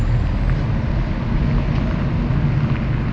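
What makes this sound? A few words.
truck engine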